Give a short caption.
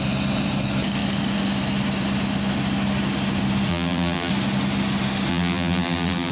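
Sumitomo HA90C asphalt paver's diesel engine running at a steady speed: a loud, even hum that does not change.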